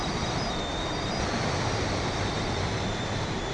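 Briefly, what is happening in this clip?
Steady wind rush of airflow over a small onboard camera on a radio-controlled model glider in flight.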